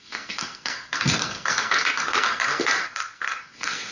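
Audience applause, with sharp separate claps: a few scattered at first, filling in after about a second, then thinning out near the end.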